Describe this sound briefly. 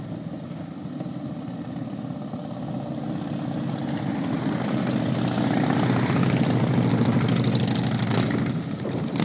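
A procession of cruiser motorcycles riding past one after another.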